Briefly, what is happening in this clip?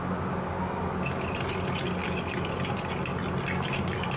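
A fork stirring yogurt with ground spices in a glass bowl.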